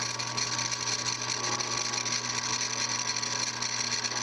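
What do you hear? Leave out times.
Bench drill press running steadily, its motor and belt drive giving a constant mechanical hum with several steady tones.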